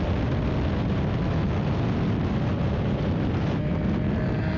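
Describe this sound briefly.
Cars at full throttle in a highway roll race, heard under heavy wind rush.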